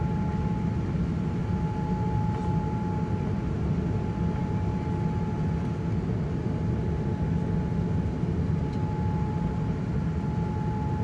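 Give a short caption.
Boeing 787-9 airliner heard from inside the cabin: a steady jet engine and airflow drone with a constant high whine over it.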